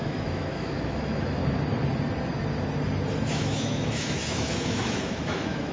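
Steady low hum of running workshop machinery, with a loud hiss starting about three and a half seconds in and lasting about two seconds, and shorter hisses near the end.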